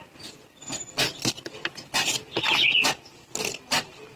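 Several short, sharp clicks and knocks as the rubber cell caps of a 12-volt motorcycle battery are pressed back into place by hand, sealing the cells after the acid refill. Short high bird chirps come between them, about a second apart near the start and again about two and a half seconds in.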